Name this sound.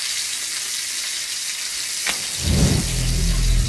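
frying fish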